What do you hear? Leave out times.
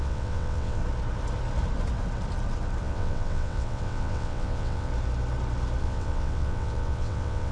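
Semi-truck's diesel engine running while driving, heard from inside the cab as a constant low drone with a few steady higher tones above it.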